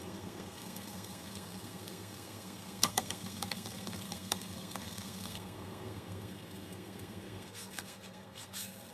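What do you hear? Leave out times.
Kitchen cooking sounds: okonomiyaki sizzling in a frying pan, and a utensil stirring gochujang-mayonnaise sauce in a glass bowl.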